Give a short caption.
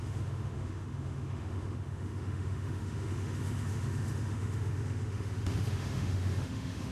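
Diesel freight locomotives running as a train goes by: a steady, loud low engine drone.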